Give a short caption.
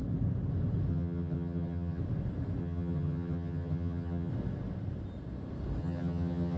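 Nissan March hatchback driving, heard from inside the cabin: a steady low rumble of engine and tyre noise.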